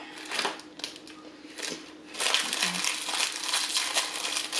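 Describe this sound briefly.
Clear plastic wrapper of a fortune cookie crinkling as it is handled and pulled open.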